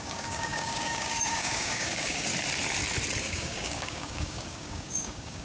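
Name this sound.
bicycle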